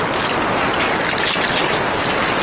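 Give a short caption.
Soft, irregular rustling and crackling of leaf litter and twigs under a foraging mammal as it walks and noses along the forest floor, in small clusters of crackles over a steady microphone hiss.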